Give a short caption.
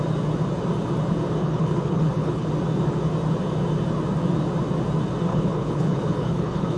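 A steady low machine hum with an even hiss over it, unchanging in level and pitch throughout.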